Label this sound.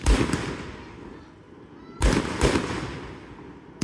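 fireworks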